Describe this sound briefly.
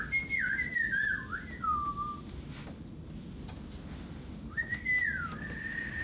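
A person whistling in imitation of birdsong.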